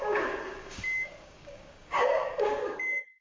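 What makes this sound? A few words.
heart monitor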